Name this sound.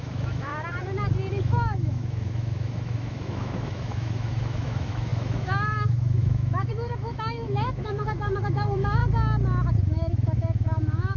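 motorcycle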